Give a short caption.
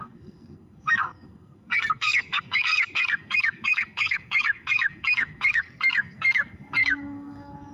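Grey francolin calling.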